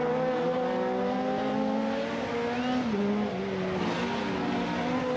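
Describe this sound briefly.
Several Super 1600 rallycross cars racing, their engines revving together as overlapping notes that climb slowly.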